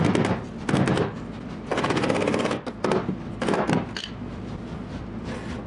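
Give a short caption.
Metal clanks, rattles and scrapes in irregular bursts as a sheet-steel patch is worked into place on a car's rear wheel well and clamped with locking pliers; some bursts are quick runs of rapid taps.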